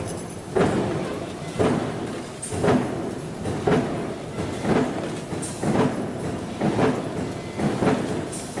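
Factory production machinery making steel concealed-hinge parts: a regular thump about once a second over a steady mechanical noise.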